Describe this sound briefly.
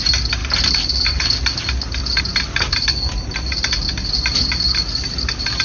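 Night ambience over the water: a steady high-pitched insect-like trill, with many small irregular clicks and light jingling, over a low hum.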